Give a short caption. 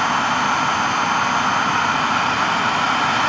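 Large ambulance helicopter running on the ground: a steady turbine whine over rotor noise, slowly growing louder.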